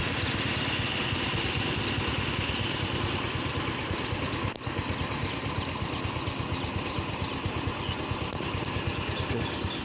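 An engine running steadily with a fast, even pulse, broken by two sharp clicks about four and a half and eight and a half seconds in.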